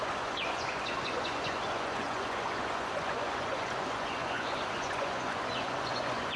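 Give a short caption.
Shallow river flowing over a gravel bed: a steady, even rush of running water, with a few short, faint high chirps over it.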